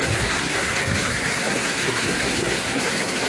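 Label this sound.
stream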